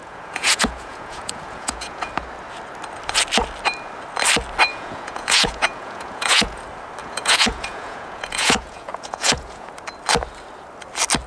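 Cold Steel Viking battle axe blade chopping raw potato against a plastic cutting board: a sharp chop about once a second.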